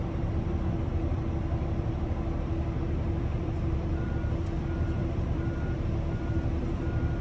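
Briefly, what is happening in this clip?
Heavy excavator diesel engine running steadily with a deep rumble, overlaid by a travel alarm beeping at an even pace.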